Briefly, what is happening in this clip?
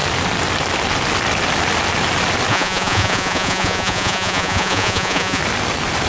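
Downpour of rain falling steadily, a dense, even hiss of countless drops.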